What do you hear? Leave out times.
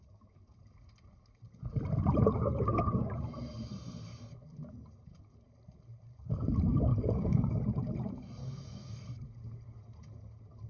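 Scuba diver breathing through a regulator underwater.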